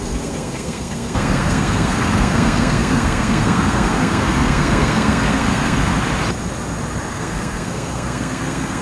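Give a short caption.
Outdoor field ambience: a steady noisy background with a faint low hum, which shifts abruptly between clips.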